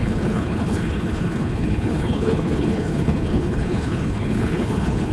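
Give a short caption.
Freight cars of a manifest train rolling past over the rails in a steady low rumble.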